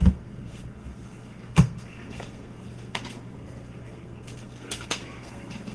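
Several sharp plastic clicks and knocks as a stack of trading cards in rigid plastic holders is handled and set down on a table. The loudest comes about one and a half seconds in, over a steady low hum.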